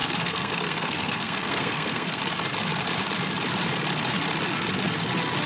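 Pachinko machine in play, a dense, steady clatter of many small steel balls rattling through it.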